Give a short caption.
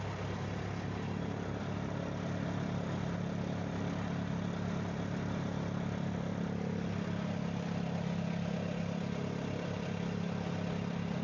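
Tractor engine running at steady speed, driving a PTO-mounted chaff cutter. The engine and the cutter drone together in an even, unbroken note with a fast low pulse.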